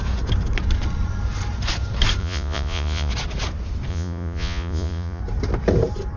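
Scattered light clicks and knocks of gloved hands handling parts and rags around a removed manual gearbox, with a louder knock near the end, over a steady low rumble.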